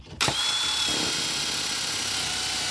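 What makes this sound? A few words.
drill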